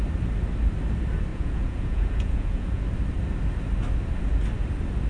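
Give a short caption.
Steady low rumble of an airliner's engines and airflow heard from inside the passenger cabin on approach to landing.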